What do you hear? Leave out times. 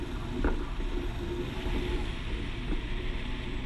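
Claas Axion 850 tractor's six-cylinder diesel engine running steadily under way, heard close from outside the cab. Frequent small knocks and rattles come through as the tractor moves over the ground.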